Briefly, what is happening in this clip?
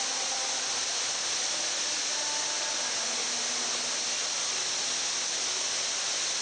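Steady rushing of falling water from artificial waterfalls, with a faint murmur of distant crowd voices.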